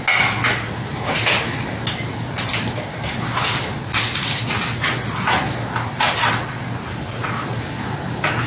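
Metal kitchen tongs clicking and knocking against a metal tray while roast chicken pieces are picked up, a string of scattered short clicks with a sharper knock just under half a second in.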